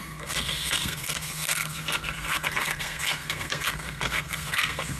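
Scissors cutting through a magazine page in a run of quick, irregular snips.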